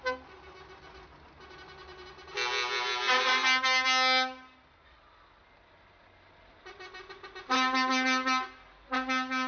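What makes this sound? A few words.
truck horn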